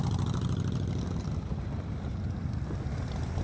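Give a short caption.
Harley-Davidson V-twin motorcycle engines running.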